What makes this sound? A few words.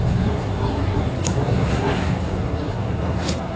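scissors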